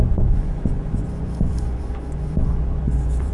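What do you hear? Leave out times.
Marker pen writing on a whiteboard: a run of short irregular strokes and ticks as the pen moves and lifts, over a faint low room hum.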